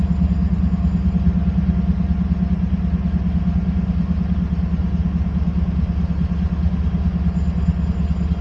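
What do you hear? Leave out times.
Union Pacific diesel-electric locomotives running past, a steady low engine rumble.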